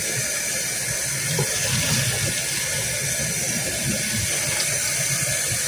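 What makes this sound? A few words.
faucet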